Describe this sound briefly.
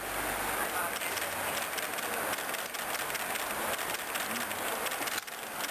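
Several people's voices talking over one another, close by, over a steady background of street noise.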